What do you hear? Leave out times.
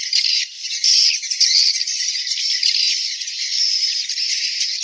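Many swiftlets twittering and chirping in a dense, continuous high-pitched chatter.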